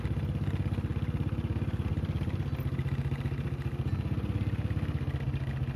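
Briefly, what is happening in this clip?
Small petrol engine running steadily at one constant speed, with a fast even pulse.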